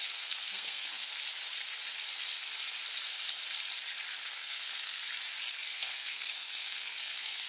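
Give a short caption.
Masala-stuffed green chillies sizzling in shallow oil in a kadhai over a high flame, a steady hiss, while being turned with tongs.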